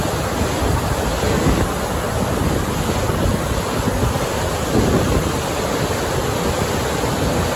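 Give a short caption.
Caban Coch dam overflowing after heavy rain: a loud, steady rush of floodwater cascading down the stone dam face.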